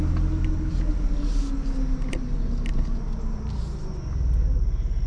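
2021 Ford Bronco's engine running under light throttle as it crawls along a dirt trail, heard from inside the cab: a low drone whose pitch rises a little and then falls away, with a few light knocks and clicks from the vehicle about two to three seconds in.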